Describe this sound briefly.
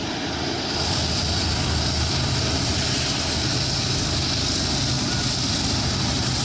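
Norfolk Southern GE diesel locomotives, an ES40DC and an AC44C6M on the point, lead a freight train out of a tunnel and past. The engine drone and rail noise grow steadily louder as they approach.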